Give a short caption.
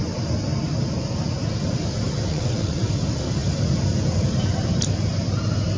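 Steady outdoor background noise: a continuous low rumble with a steady high hiss over it.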